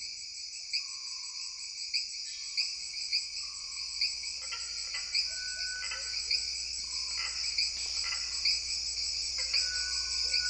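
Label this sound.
cricket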